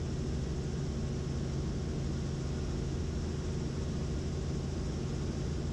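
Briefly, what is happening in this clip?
Helicopter rotor and engine running in steady flight: a loud, unchanging low drone with several steady hum tones and a hiss above them.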